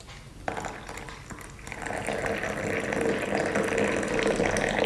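Hot milk poured in a stream from a steel saucepan into a glass cup of coffee, the cup filling. The pour starts about a second in and grows louder as the cup fills.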